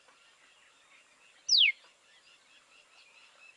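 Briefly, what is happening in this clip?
Common tailorbird calls.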